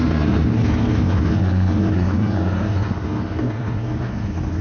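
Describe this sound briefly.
A motor vehicle driving past.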